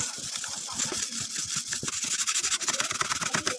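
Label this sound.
knife sharpening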